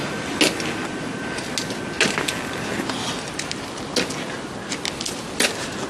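A few sharp, short knocks or clicks over quiet background, the loudest about half a second in and several more spaced roughly a second and a half apart.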